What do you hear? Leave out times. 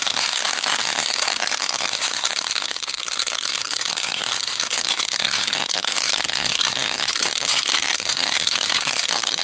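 'World's Strongest Fountain' ground firework fountain spraying sparks.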